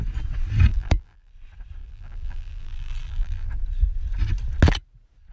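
A climber's hands and gear scraping and rustling against granite, with a steady low rumble of wind on a body-worn camera's microphone. There are two sharp knocks, about half a second in and near the end, each followed by a brief near-silent gap.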